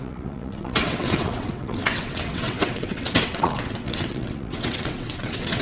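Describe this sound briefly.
Plastic bag of shredded cheese crinkling and rustling as it is handled and opened.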